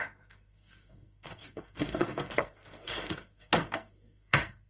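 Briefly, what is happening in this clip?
Egg being cracked by hand: sharp taps and cracks of the eggshell, with crackling as the shell halves are pulled apart, in scattered clusters.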